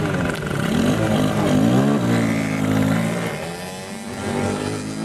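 Small quad bike engines revving, the engine note rising and falling as the quads ride past; it eases off a little about three and a half seconds in.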